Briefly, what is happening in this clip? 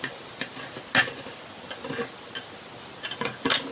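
Plastic K'NEX rods and connectors clicking as they are snapped together and handled on a tabletop: scattered single sharp clicks.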